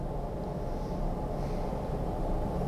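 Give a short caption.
A steady low rumble with a faint hum in it, slowly growing louder.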